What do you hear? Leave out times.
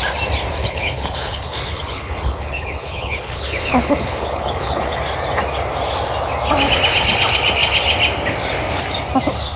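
Chickens feeding, with many soft pecking clicks at watermelon and shredded cabbage over a low, steady rumble.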